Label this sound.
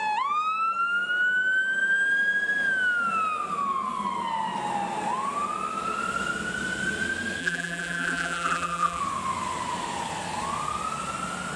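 fire engine siren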